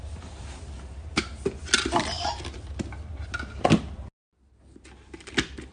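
Plastic toys knocking and clattering as a toddler handles them: several short sharp knocks over a low hum, which drops out about four seconds in.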